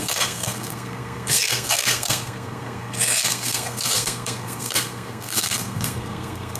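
Masking tape pulled off its roll in a series of short, uneven ripping pulls and wrapped around a freshly wound transformer coil.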